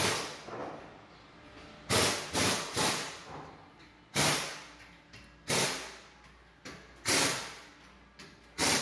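Loud, sharp metal bangs, about ten at uneven intervals, each ringing out briefly in a large workshop.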